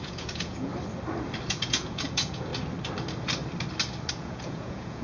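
Metal clicking and clinking of several socket bayonets being drawn and fixed onto musket muzzles by a squad at once: a ragged scatter of sharp clicks over about four seconds, the busiest in the middle.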